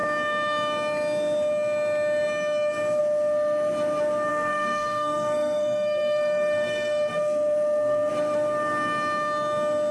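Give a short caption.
A 5-horsepower CNC router spindle whining steadily at a high pitch as it mills an orthotic blank.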